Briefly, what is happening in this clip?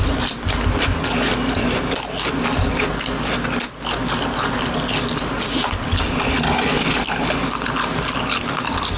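A person biting into and chewing BHC cheese balls, fried dough balls with a soft cheese filling: a continuous run of short, irregular chewing clicks.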